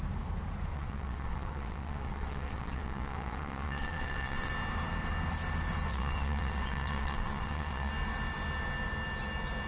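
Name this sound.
crossing bell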